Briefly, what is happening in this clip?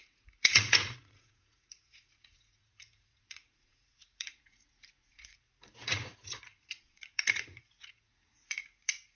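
Plastic Lego Duplo bricks and parts being handled and fitted together: rubbing and scraping of plastic with scattered clicks and knocks.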